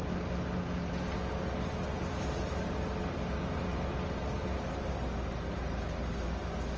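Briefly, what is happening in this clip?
Sherp amphibious all-terrain vehicle's Kubota four-cylinder diesel engine running steadily under way at constant speed, with a steady rushing noise underneath as it drives across lake ice.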